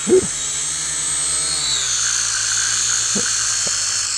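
The brushed motors and propellers of a Bao Niu HC629W folding toy quadcopter whirring at a steady high whine while it is held in the hand, having restarted on their own after the throttle was cut and it had stopped. The pitch drops as the motors wind down near the end.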